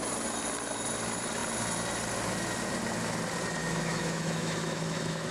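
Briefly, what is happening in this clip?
Helicopter rotor and turbine noise as it lifts off a helideck and flies away.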